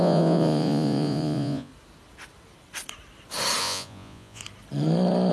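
Tabby kitten growling with a stick held in its mouth: a long low growl that slowly drops in pitch, a brief hissing noise about three seconds in, then a second growl starting near the end.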